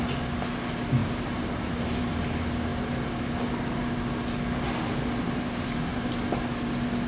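A steady mechanical hum with a constant low tone, unchanged throughout, and a couple of faint knocks.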